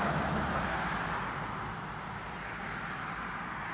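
A car passing on the road, its tyre and road noise loudest at first and fading as it moves away.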